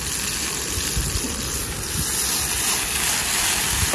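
Chopped tomatoes frying in olive oil in a pan on a gas burner, a steady sizzle, with wind rumbling on the microphone. A short bump near the end as the pan is moved.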